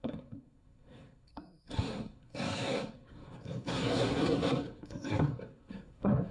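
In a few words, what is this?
cordless drill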